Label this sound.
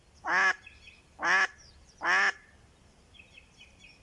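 duck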